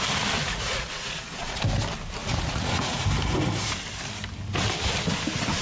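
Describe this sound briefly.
Plastic garbage bags rustling and crinkling continuously as gloved hands dig through a dumpster's trash, with small crackles and knocks throughout.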